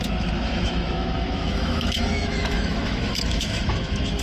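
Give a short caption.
Steady low rumble of heavy machinery running.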